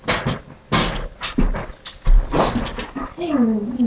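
An animal calling: several short, sharp calls in a row, then a falling whine near the end.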